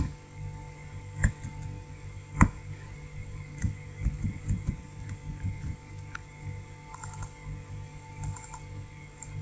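Computer keyboard typing and mouse clicks, faint and scattered, with one sharper click a little under three seconds in and small flurries of key taps later on. A faint steady electrical hum runs underneath.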